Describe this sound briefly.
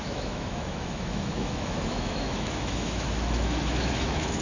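Outdoor street ambience.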